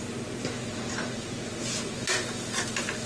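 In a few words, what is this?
roasting tin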